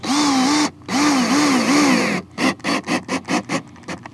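Cordless drill driving screws into a plastic kayak hull, run part way down: two longer runs with the motor's pitch wavering under load, then a quick string of short trigger blips, about ten in a second and a half.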